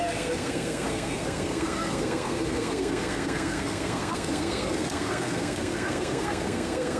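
Swimming-pool ambience: a steady rush of falling water from a pool cascade, with distant voices and chatter from other swimmers.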